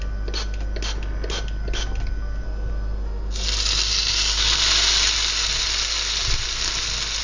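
An oil spray bottle is pumped several times in quick succession, each pump a short hiss. About three and a half seconds in, an olive-oiled plant-based burger patty is laid in the hot frying pan and starts to sizzle strongly and steadily.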